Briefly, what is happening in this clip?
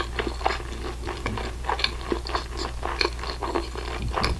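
Close-miked chewing of soy-marinated raw salmon.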